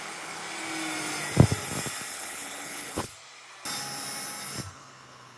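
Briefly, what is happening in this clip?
Power tool cutting and shaping wood in several passes, its motor pitch wavering as it bites into the wood, with short pauses between passes.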